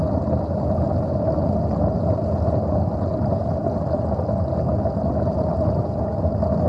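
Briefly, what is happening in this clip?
Steady underwater rumble of water in a sink plughole: a low churning noise with a constant hum-like tone over it, unbroken throughout.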